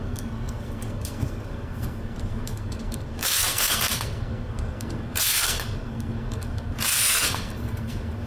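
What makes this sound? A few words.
cordless drill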